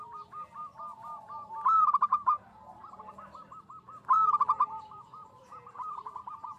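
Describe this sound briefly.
Local-strain zebra dove (perkutut lokal) cooing in its flute-like voice.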